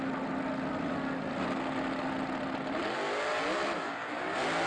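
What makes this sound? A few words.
drag car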